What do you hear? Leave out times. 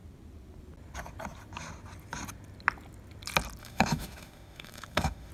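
Wooden chopsticks stirring and lifting instant noodles in a paper cup.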